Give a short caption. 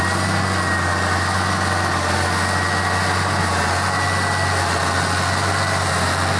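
Case IH tractor engines running steadily under load while pulling reversible ploughs through stubble: a constant low drone with a thin, slightly wavering high whine.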